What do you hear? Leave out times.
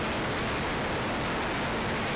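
Steady wind noise rushing over the microphone of a camera mounted on a moving Yamaha YZF-R1 sportbike, with a faint engine note showing through now and then.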